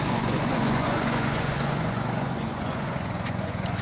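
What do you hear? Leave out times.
A mini trail bike's small engine running steadily as the bike rides away.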